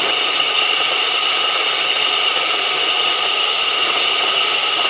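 Homemade mini metal lathe running steadily: a 24 V motor turns a 4-inch chuck mounted on the timing-belt pulley of a Suzuki three-cylinder cylinder head, holding aluminium stock, with a constant high whine over the mechanical noise.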